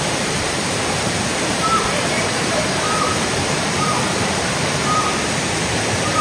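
Steady rush of a waterfall and the rapids below it: an even hiss. Five faint short chirps, about a second apart, sound over it.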